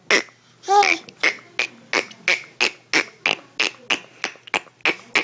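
A toddler making a rapid string of short, breathy mouth noises, about three a second, with one short voiced sound about half a second in.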